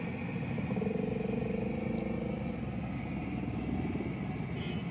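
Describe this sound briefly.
Street traffic with motorcycles and cars running steadily, mixed with the hiss of pakoras deep-frying in a large karahi of oil.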